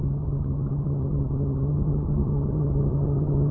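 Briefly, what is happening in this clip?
Diesel engine of a KAMAZ 54901 truck heard from inside the cab over steady road rumble as the truck picks up speed.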